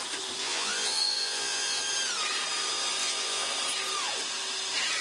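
CNC lathe machining a small metal bit blank: a steady cutting and machine noise, with the spindle whine rising about a second in, stepping down in pitch midway, and winding down near the end.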